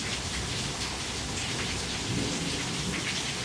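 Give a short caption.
Heavy rain falling steadily, with water streaming off a roof edge and splattering below.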